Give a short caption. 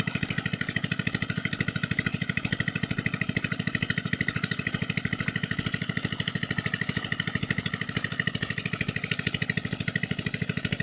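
A small engine running steadily.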